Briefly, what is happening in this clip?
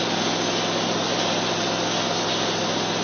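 Ceiling texture spray gun hissing as it sprays texture, over the steady hum of a motor.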